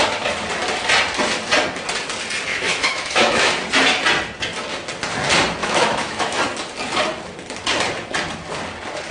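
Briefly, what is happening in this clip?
Latex 260 twisting balloons squeaking and rubbing against one another as they are twisted and woven by hand. The squeaks and creaks come in an irregular run.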